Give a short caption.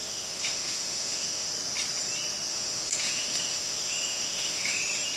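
Steady high-pitched drone of insects in the forest.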